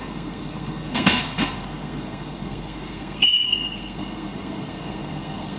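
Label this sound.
train horn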